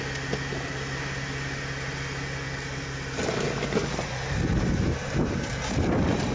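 Jeep TJ rock crawler's engine idling steadily under load, then revving up hard about three seconds in as the Jeep climbs a steep rock ledge, running louder and rougher in uneven surges.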